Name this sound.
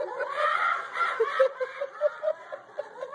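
laughter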